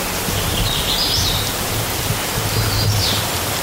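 Songbirds singing: two short, high warbled phrases, one about a second in and one about three seconds in, over a faint low background rumble.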